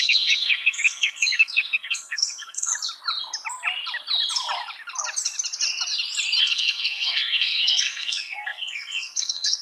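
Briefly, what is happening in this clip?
Birds chirping in many quick, overlapping high notes.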